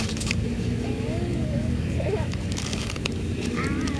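Spectator-area ambience at a drag strip: a steady low rumble with faint, indistinct voices, a sharp click just after the start and a few lighter clicks near the end.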